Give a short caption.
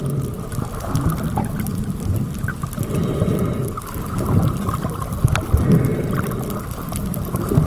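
Muffled underwater water noise, sloshing and gurgling as heard through an underwater camera's housing, with a few sharp knocks.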